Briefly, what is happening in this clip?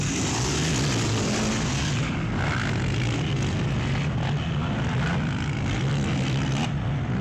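Racing vehicle engines on a dirt track, revving up and down as they go round the course. The sound is loud throughout.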